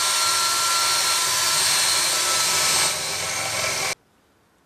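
Cordless drill boring through the rusted steel wall of a cut-down lick barrel pan, running steadily with a high whine. It eases slightly about three seconds in and stops abruptly about a second later.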